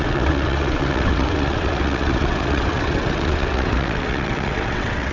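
Antique Allis-Chalmers tractor engine running steadily.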